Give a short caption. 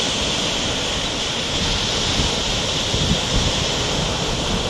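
Small North Sea waves breaking and washing up over a sandy, pebbly beach, with wind buffeting the microphone.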